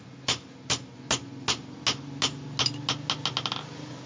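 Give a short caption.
Hand hammer striking red-hot iron on an anvil block.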